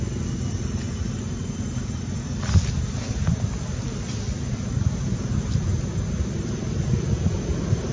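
Outdoor background noise: a steady low rumble with a constant thin high-pitched whine over it, and a single short knock about two and a half seconds in.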